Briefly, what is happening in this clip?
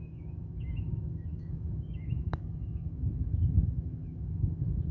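Small birds chirping over a low, steady rumble.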